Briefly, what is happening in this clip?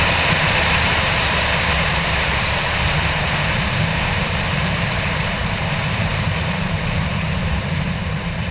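Car travelling at speed: steady rush of wind and road noise over a low engine drone.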